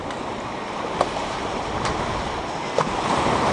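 Shallow ocean surf washing and foaming around the legs, swelling to a louder rush as a wave breaks about three seconds in. A few brief sharp clicks sound through it.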